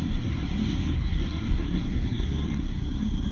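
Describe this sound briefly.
Husqvarna FC450 dirt bike's four-stroke single-cylinder engine running under way.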